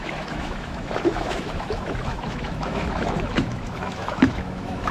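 River water moving along a drift boat's hull, with scattered small knocks and clatter from the boat.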